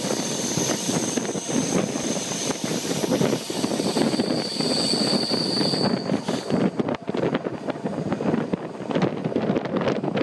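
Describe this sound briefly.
DD-AR double-deck train running along the track, heard from an open window: steady wheel-and-rail rumble with wind buffeting the microphone and a run of clicks and clatter from the wheels.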